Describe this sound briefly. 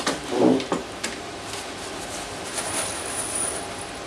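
Pneumatic brad nailer firing into plywood.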